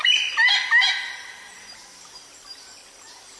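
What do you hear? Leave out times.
Bird calls: a few scattered chirps.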